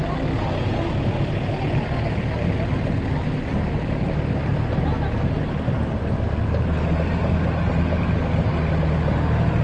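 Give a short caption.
Several diesel farm tractors running at low speed as they roll past in a slow line, a steady low engine sound, mixed with the voices of a crowd of onlookers.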